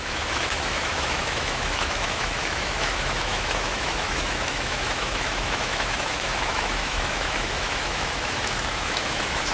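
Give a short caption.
Steady rain falling, an even hiss with scattered single drop ticks.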